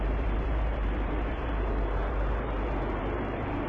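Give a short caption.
A ship's engine droning steadily with a low hum under a loud, even rushing of wind on the phone's microphone.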